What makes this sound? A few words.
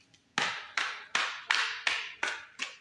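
hand clapping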